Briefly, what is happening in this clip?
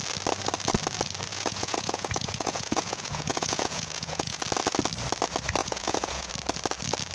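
Aerial fireworks: many shells bursting together into crackling gold and red stars, giving a rapid, continuous popping and crackling with no let-up.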